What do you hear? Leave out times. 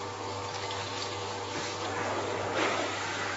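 Handheld shower head spraying water through a small dog's coat in a grooming bath, rinsing out conditioner: a steady hiss of running water with a low steady hum beneath it.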